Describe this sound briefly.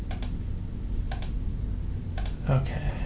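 Computer mouse clicking.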